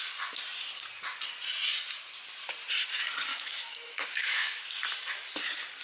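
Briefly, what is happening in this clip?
Wooden paddle stirring and mashing loose, wet millet dhido in an iron pan: irregular wet scraping and squelching, with sharp knocks of the paddle against the pan.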